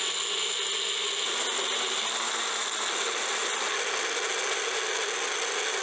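Small personal blender's electric motor running at full speed, grinding soaked red chilies and roasted chana dal with a little water into a thick chutney paste. It runs steadily with slight changes in tone, then cuts off suddenly near the end.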